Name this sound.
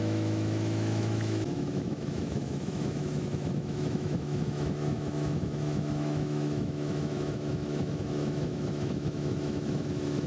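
boat engine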